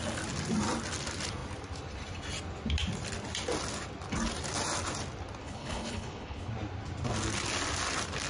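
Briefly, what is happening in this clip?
Plastic and tissue wrapping crinkling as hina dolls are handled and lifted out of their packing box.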